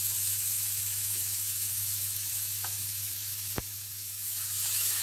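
Marinated fish fillets sizzling in melted butter on the hot ridged plate of an electric sandwich griller, a steady hiss over a low electrical hum. A single sharp click sounds about three and a half seconds in.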